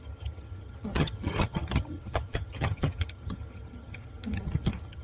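A quick run of about a dozen sharp clicks and knocks, starting about a second in and lasting about two seconds, with one more near the end: handling noise of a small video camera being fixed on its tripod and set in place.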